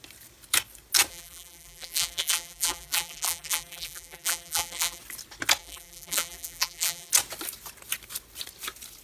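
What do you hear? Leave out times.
Fingers pressing and poking clear glitter slime, giving quick runs of sharp clicking pops.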